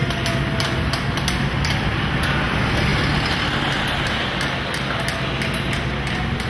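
Street march ambience: a vehicle engine's steady low hum under a dense wash of crowd and traffic noise, with frequent irregular sharp knocks.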